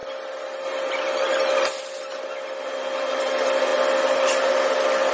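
Laser welding machine running with a steady hum and hiss. Short high hissing bursts come at the start and about one and a half seconds in, and a sharp click comes later on.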